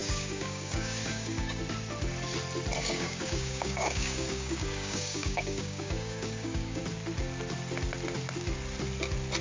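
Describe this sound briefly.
Brinjal moju frying in oil in a pot over a wood fire: a steady sizzle, with a metal slotted spatula stirring and scraping through the eggplant, onions and chillies and now and then clicking against the pot.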